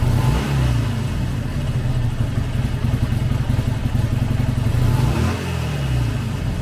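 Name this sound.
motorcycle engine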